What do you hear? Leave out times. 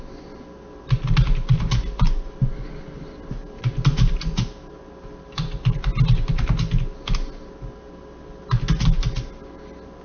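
Typing on a computer keyboard.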